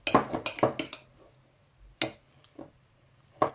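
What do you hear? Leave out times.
Metal teaspoon clinking and scraping against a ceramic bowl in quick repeated strokes while clear glue and slime activator are stirred together into slime.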